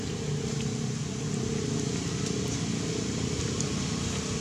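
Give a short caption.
Steady low hum of an engine running, like a vehicle idling nearby.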